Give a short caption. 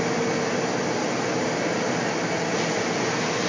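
Pade CNC wood machining center running and cutting solid wood: a steady machine noise with a steady hum.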